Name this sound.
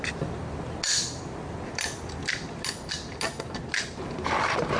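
revolver parts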